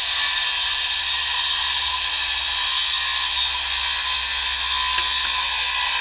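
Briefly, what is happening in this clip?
A power tool running at speed.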